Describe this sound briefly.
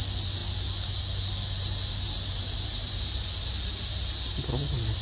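Forest insects droning steadily at a high pitch.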